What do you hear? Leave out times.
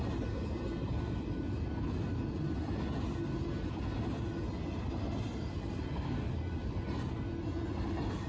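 Union Pacific double-stack intermodal freight train passing at speed: a steady, loud rumble of steel wheels rolling on rail, with a few faint high steady tones above it.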